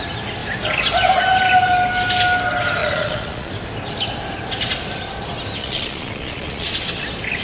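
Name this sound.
rooster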